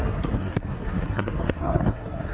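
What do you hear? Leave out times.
Wind buffeting the microphone over a low rumble, with a faint steady whine and several sharp clicks.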